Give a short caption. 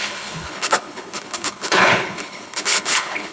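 Metal parts clinking and knocking in irregular strikes as an auger gearbox is fitted to a chainsaw.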